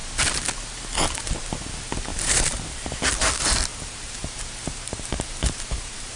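Sheets of paper rustling and shuffling close to a lectern microphone, in a few short crackling bursts with small clicks in between, over a steady low hum.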